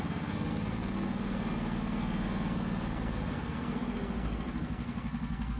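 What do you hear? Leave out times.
The small petrol engine of a large-scale RC truck model runs steadily with the throttle opened in first gear, driving its drivetrain.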